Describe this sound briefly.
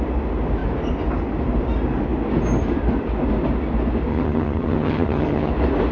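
Commuter train running along the track, heard from inside the carriage: a steady rumble of wheels on rails and the rattle of the car.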